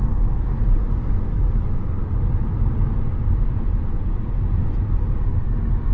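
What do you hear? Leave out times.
A car driving, with a steady low rumble of road and engine noise.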